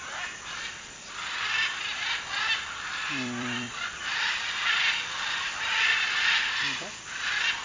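A flock of macaws and other parrots at a clay lick giving a continuous chorus of harsh, raucous squawks that swells and fades in waves.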